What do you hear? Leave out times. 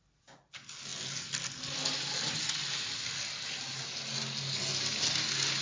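N-scale model steam locomotive and passenger coaches running on their track: a steady rattle of small wheels over the rails with a low motor hum underneath.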